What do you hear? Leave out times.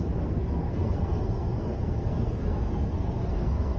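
Steady cabin noise inside a Boeing 737 MAX 9 airliner in flight, an even hiss and rumble of engines and airflow.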